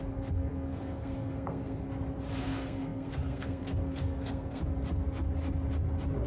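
Chef's knife slicing chicory into thin strips on a plastic cutting board: quick, even strokes, about four a second, each blade tapping the board, over a steady low hum.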